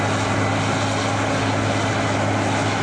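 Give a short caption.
Case IH combine harvester at work cutting and threshing a cereal crop: a steady, unbroken drone of its engine and threshing machinery, with a thin high whine running over it.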